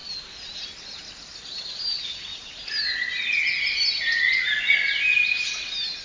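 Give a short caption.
Wild songbirds singing in a yard.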